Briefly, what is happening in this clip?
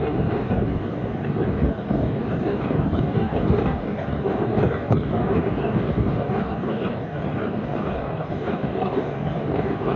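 Electric commuter train in orange-and-green Shonan livery running past close by: a steady heavy rumble with the clatter of its wheels on the rails.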